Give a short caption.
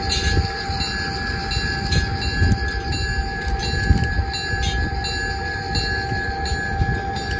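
G-scale model train rolling slowly past on garden track: the hopper cars' wheels run over the rails with a few light clicks, over a steady humming tone from the train.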